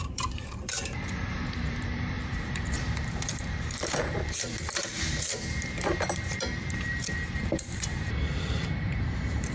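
Light, irregular metallic clicks and scrapes of 0.032-inch safety wire being threaded through an alternator mounting bolt and twisted with pliers, with a louder cluster of clicks around the middle. A steady low rumble runs underneath.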